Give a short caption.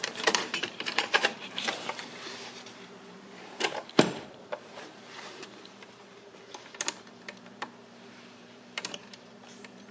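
Steady hum from the running 1970s Zenith solid-state stereo console with its 8-track deck on, overlaid by irregular clicks and knocks of the machine being handled.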